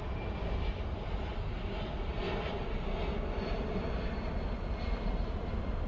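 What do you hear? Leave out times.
Boeing 787's turbofan engines running at low thrust with a thin whine as the airliner taxis onto the runway.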